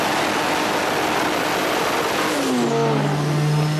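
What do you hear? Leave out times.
Turbocharged inline five-cylinder engine of an Audi UrS4 on a chassis dyno.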